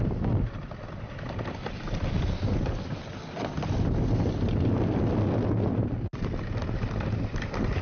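Wind buffeting the microphone over the rumble and hiss of a two-seat iceboat's runners on ice as it sails past at speed. The sound cuts out for an instant twice, about six seconds in and near the end.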